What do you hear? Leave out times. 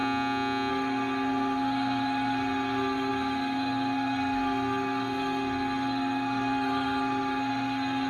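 Homemade air-driven organ of plastic tubing sounding a sustained drone chord of many held tones.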